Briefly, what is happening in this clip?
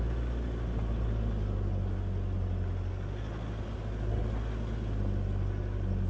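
Toyota Land Cruiser Prado 150 series driving slowly up a rough dirt track: a steady low engine drone under tyre and track noise.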